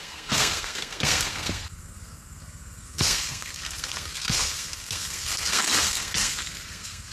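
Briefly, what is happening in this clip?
Bolo (itak) blade, made from an old chainsaw guide bar, chopping brush.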